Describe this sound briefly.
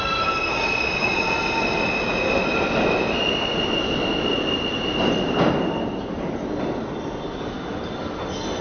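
An R160A-2 subway train with Alstom ONIX propulsion accelerating out of an underground station.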